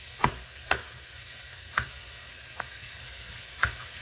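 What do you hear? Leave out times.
Tomato and onion frying in oil in a pan, sizzling steadily and growing slightly louder.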